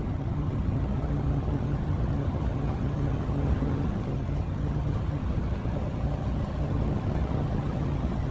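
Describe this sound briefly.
Rear-mounted Scania DC9 five-cylinder diesel of a Scania N94UD double-decker bus, heard from the lower deck: idling steadily at a stop.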